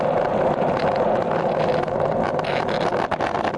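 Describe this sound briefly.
Skateboard wheels rolling over a concrete garage floor: a steady, loud rumble.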